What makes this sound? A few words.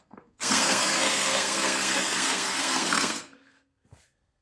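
power drill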